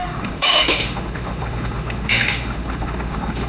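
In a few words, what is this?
simmering pot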